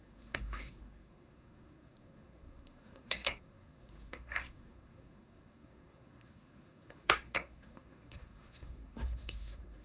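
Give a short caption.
A few sharp clicks of a fork against a plate.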